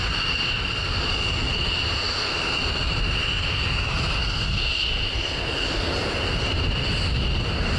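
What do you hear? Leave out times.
Two-seat F-16 fighter's Pratt & Whitney F100 turbofan whining steadily at low taxi power.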